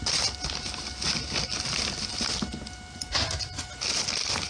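Lumps of smokeless coal being put into a steel firebox: irregular clicks and knocks with rustling between them, and one sharp knock about three and a half seconds in.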